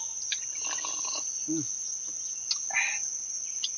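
Insects in the riverside forest trilling steadily in a high, unbroken band, with scattered light clicks and clinks of spoons, plates and a metal cup as a meal is eaten.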